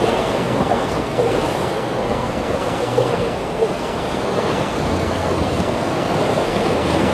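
Waves and rough water rushing, with wind on the microphone; a low steady boat-engine hum comes in about five seconds in.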